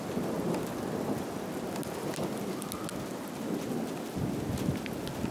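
Steady rain falling during a thunderstorm, with a few sharp ticks around the middle. A low rumble of thunder swells in about two-thirds of the way through.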